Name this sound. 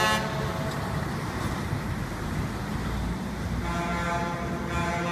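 truck horn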